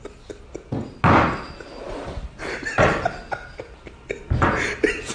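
A man laughing hard with his hand over his mouth, in three loud breathy outbursts about a second and a half apart.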